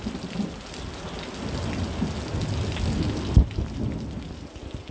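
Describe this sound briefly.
Thunderstorm.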